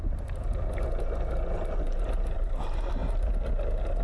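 A fishing boat's motor running steadily: a low rumble with a steady hum above it.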